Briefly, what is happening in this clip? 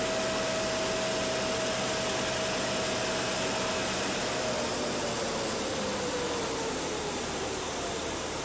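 Drilling rig machinery running loudly and steadily.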